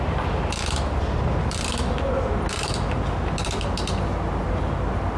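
Ratchet wrench with a 27 mm socket clicking in four short bursts about a second apart as it is worked back and forth to unscrew the oil filter cap.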